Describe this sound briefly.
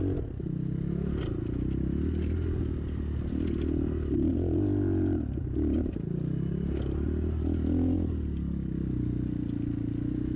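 2019 Apollo 250RX's engine running while it is ridden, its pitch rising and falling as the throttle opens and closes, with a few sharp knocks and clatter from the machine over the ground.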